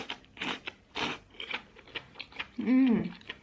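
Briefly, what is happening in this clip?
Close-miked eating.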